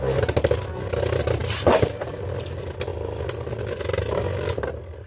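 Two Beyblade Burst spinning tops, Hell Salamander and Z Achilles, spinning and colliding in a plastic Beyblade stadium. Their tips scrape steadily on the stadium floor, with a rapid rattle of clicks from the tops knocking together. A louder hit comes about one and a half seconds in, and the sound eases off near the end.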